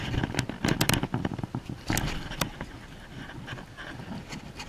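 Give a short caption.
Handling noise on jetty rock: irregular scrapes, rubs and knocks as a fly rod and reel and a fluke are picked up off the stone.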